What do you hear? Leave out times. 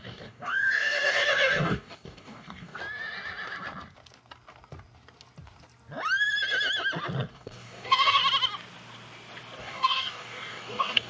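A goose honking in a run of harsh calls.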